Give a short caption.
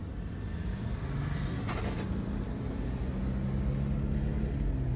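SUV engine accelerating hard at full throttle, its pitch climbing and dropping back with each gear change, with gusts of wind noise.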